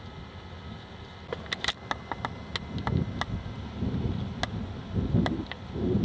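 Camcorder handling noise over a steady hiss: from about one and a half seconds in, scattered sharp clicks, then irregular low thumps and rumbles as the camera is carried and moved about over the ground.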